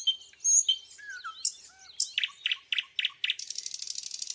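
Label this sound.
nightingale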